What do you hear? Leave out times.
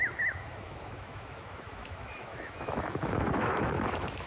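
Birds calling.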